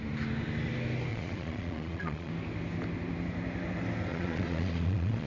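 Motorcycle engine running steadily with a low, even drone.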